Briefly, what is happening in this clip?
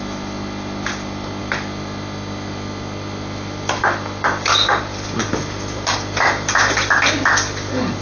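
Table tennis ball clicking off bats and table: a few single taps.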